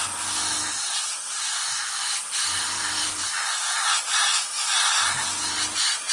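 Airbrush spraying: a steady hiss of air and thinned paint that swells and dips as the trigger is worked, laying on a light, dry coat. A low hum comes and goes about every two and a half seconds.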